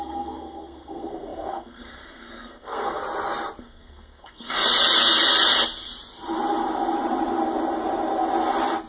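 Vaping on a series-wired dual-coil mechanical mod with a 0.40-ohm build: long, airy, faintly whistling draws through the atomizer's airflow. A loud, breathy blast of exhaled vapour comes about four and a half seconds in.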